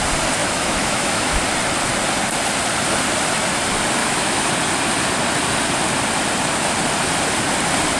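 River water rushing over a rocky riffle: a steady hiss of flowing water with a couple of faint low knocks right at the start. It cuts off abruptly near the end.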